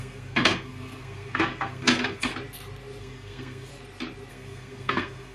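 Hand mixing ground bread crumbs and milk into a dough in a glass bowl, with several short knocks and scrapes against the bowl over a steady low hum.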